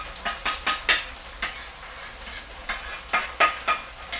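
Metal spoon clinking and scraping against ceramic bowls while scooping thick ketchup-based katsu sauce from one bowl into another: irregular sharp clicks, about a dozen.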